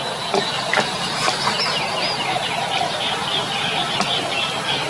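Birds chirping and twittering in a steady outdoor background, with a few sharp clicks, one about half a second in, another at about one second and a louder one about four seconds in.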